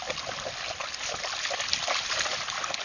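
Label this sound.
water splashing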